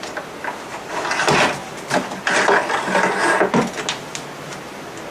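Telescopic whip antenna on a small portable CRT TV being pulled out: sharp clicks and rattling scrapes as the metal sections slide and the plastic cabinet is handled, over a faint hiss of TV static.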